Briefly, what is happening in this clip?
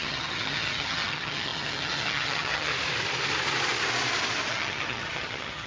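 Union Pacific Big Boy 4014, a 4-8-8-4 articulated steam locomotive, passing with its train: a loud, steady roar with a deep rumble underneath.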